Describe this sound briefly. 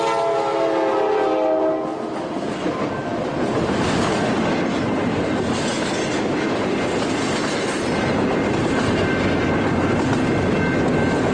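Norfolk Southern freight train led by an EMD GP60 and SD60 sounding its air horn, several tones at once, in long blasts with short breaks as it approaches.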